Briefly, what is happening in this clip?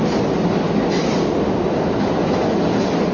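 New York City Subway train of R68A cars accelerating out of a station and running past at close range: a loud, steady rumble of wheels and motors with sharp clacks over rail joints.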